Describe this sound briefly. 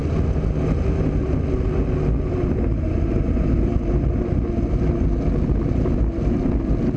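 Rolls-Royce Griffon V12 piston engine of the 1980 Miss Budweiser unlimited hydroplane running hard at speed, heard from on board with rushing water and wind.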